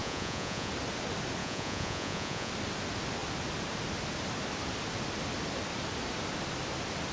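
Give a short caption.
Steady, even hiss of background noise, with no distinct strokes or knocks standing out.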